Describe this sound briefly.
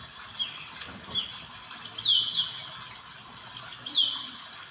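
Small birds chirping and twittering, many short repeated calls.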